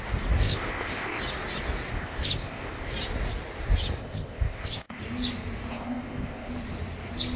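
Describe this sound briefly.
Small birds chirping repeatedly in short high calls over a steady low background rumble.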